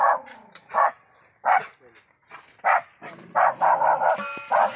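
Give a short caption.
A dog barking over and over in quick runs of short barks.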